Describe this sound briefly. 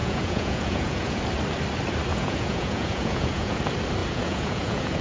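Heavy downpour: a steady hiss of rain together with the rush of a flood-swollen river.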